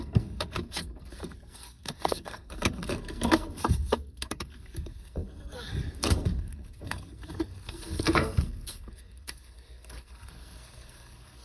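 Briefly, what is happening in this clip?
Plastic bags and packaging rustling and crinkling, with knocks and clatter, as a gloved hand rummages through discarded store goods in a dumpster.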